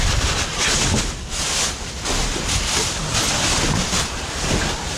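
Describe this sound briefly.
Plastic trash bags crinkling and rustling as they are grabbed and shifted, with sharp knocks and scrapes of boxes and packaging among them.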